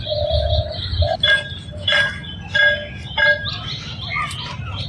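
Short ringing clinks repeating evenly, about three every two seconds, starting about one and a half seconds in, each with the same bright set of pitches. A thin steady whistling tone comes before them.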